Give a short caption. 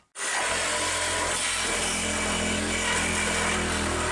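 Power cutting tool running steadily as it cuts through a car's sheet-metal quarter panel.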